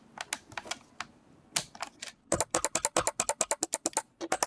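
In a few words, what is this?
trackball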